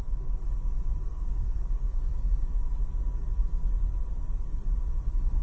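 Steady low rumble of a moving passenger train heard from inside the car, with a faint steady high whine over it.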